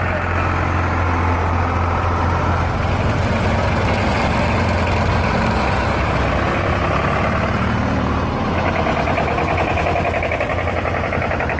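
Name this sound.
engine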